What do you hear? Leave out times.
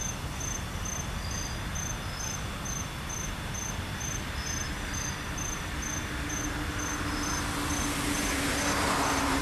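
Crickets chirping in an even rhythm over the steady low rumble of a long freight train of hopper and tank cars rolling past.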